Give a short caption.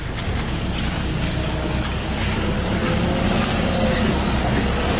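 Diesel engine of a Thaco Forland FC950 4WD truck loaded with about 18 tonnes of logs, running at low speed as the truck crawls over a rocky track.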